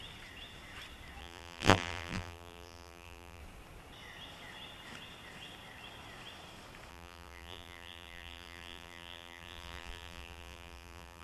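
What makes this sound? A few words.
bird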